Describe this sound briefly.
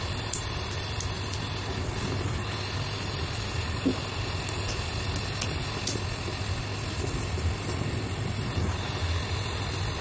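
LPG gas torch flame hissing steadily while aluminium filler rod is melted onto a cast aluminium part.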